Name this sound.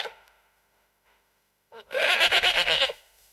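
sheep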